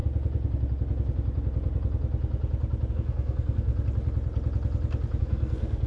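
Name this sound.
motorcycle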